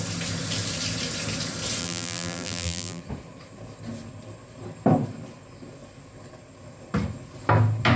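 Kitchen tap running into the sink for about three seconds, then stopping. Afterwards a few sharp knocks of things being handled on the counter, the loudest around five seconds in and a quick cluster near the end.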